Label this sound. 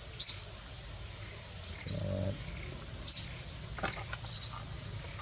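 bird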